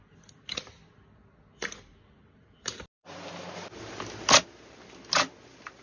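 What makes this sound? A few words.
slime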